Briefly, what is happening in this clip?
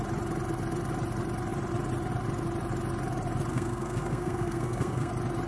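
Drag-race motorcycle engine idling steadily, with a stretch of repeated throttle blips.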